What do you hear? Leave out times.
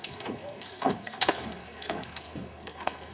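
Rattan swords cracking against shields and armour in SCA heavy combat.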